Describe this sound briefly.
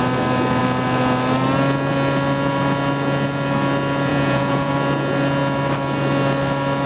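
FPV flying wing's motor and propeller running steadily in flight, a pitched drone.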